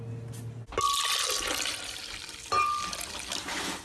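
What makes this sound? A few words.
glass blender jar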